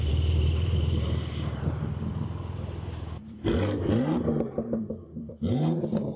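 A Porsche 992 Carrera T's flat-six engine drones past. About three and a half seconds in, a BMW M2's straight-six takes over, revving in a series of short, rising throttle blips.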